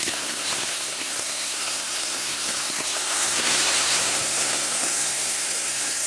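Milk poured into a hot wok of ghee and caramelised sugar, giving a steady sizzle as it hits the hot metal and turns to steam.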